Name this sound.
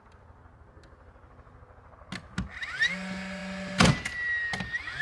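nail gun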